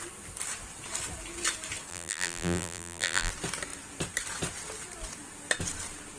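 A metal spoon tossing crisp fried potato bites on a plate to coat them in masala: irregular scraping and light clicking as the pieces shift against the plate.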